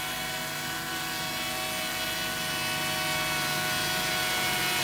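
Quadcopter drone's propellers whining steadily overhead as it climbs, a hum of several steady tones that grows slightly louder.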